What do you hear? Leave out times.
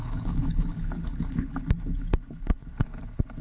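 Underwater sound of a speargun firing.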